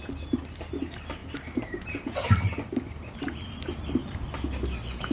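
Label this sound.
rain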